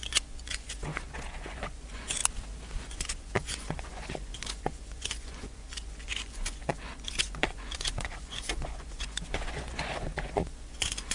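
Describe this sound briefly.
Kitchen knife cutting small raw unpeeled potatoes into pieces in the hand, a run of irregular short clicks as the blade goes through and the pieces drop into a plastic bowl.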